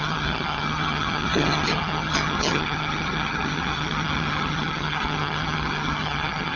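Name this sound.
torch flame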